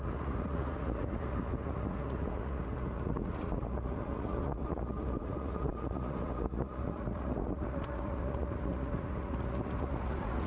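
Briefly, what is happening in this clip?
Street traffic heard from a moving bicycle over a steady low rumble.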